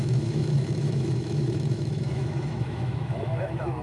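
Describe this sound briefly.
Rocket launch recording: the loud, steady low rumble of rocket engines at liftoff, with a launch commentator's voice coming through it now and then.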